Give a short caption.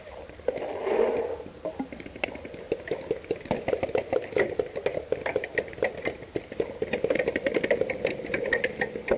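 Paintball markers firing in rapid, irregular strings of sharp pops.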